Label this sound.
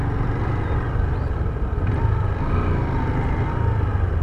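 motorcycle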